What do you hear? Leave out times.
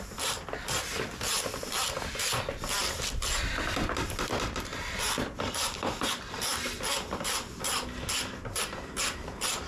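Quick runs of clicking and clattering from hand tools and parts on a Suzuki RM65 dirt bike's engine while it is put back together.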